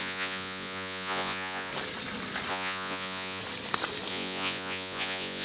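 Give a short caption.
Water from a garden hose spattering on leaves and soil: a steady hiss of spray with many scattered crackling ticks of drops and leaves.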